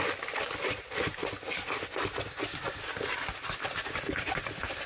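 A rolled diamond painting canvas being re-rolled the other way to flatten it: its coated fabric and plastic cover paper rustle and crinkle, with many small irregular crackles and taps.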